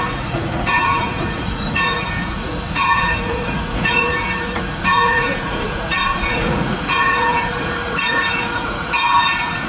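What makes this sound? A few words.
locomotive bell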